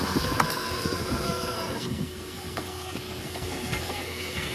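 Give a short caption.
Electric motors and gear drivetrains of small-scale RC rock crawlers whining steadily as they crawl over mud and leaf litter, with scattered small clicks and crackles from the tyres.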